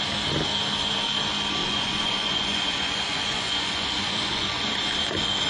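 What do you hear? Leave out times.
Small wheeled robot's electric drive motors whirring steadily as it drives and turns.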